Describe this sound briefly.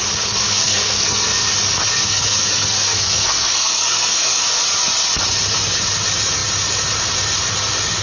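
Four-engine turboprop of a C-130 Hercules running, heard inside the cockpit: a steady propeller drone with a low hum and engine hiss.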